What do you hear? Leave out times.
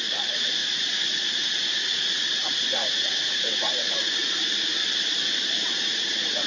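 Steady, continuous high-pitched buzz of an insect chorus in the forest, with faint distant voices now and then.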